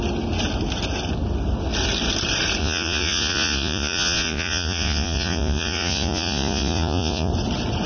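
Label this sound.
food wrapper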